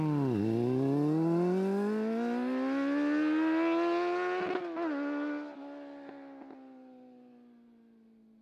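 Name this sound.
motorcycle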